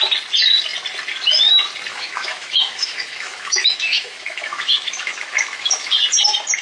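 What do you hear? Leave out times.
A flock of European goldfinches twittering with many short, overlapping high calls, along with water splashing as they bathe in a shallow bath.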